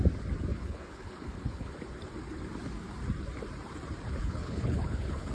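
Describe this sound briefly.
A hiker's footsteps on wet rocks and leaves at a shallow creek crossing.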